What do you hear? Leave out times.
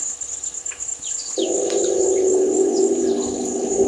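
Steady, high-pitched trilling of crickets and other insects.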